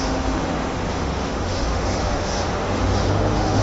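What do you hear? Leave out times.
House sparrows chirping.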